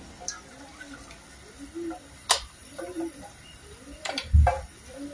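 A few faint, sparse clicks and light taps, with one soft thump about four and a half seconds in, as raw peanuts are dropped by hand into a steel pressure cooker of vegetables.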